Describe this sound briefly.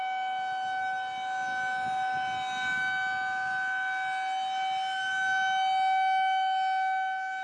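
Federal Signal 2001-130 rotating outdoor warning siren sounding a steady, unbroken alert tone, its level swelling and dipping as the turning horn sweeps toward and away.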